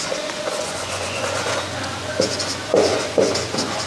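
Marker pen writing on a whiteboard, faint scratching and squeaking strokes, with a few sharper squeaks in the second half.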